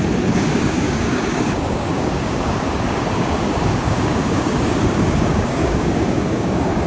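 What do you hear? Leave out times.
Ocean surf breaking and washing up a sandy beach, a steady rushing noise that swells and eases with the waves. The tone of the recording changes abruptly several times as the phone switches between its rear cameras.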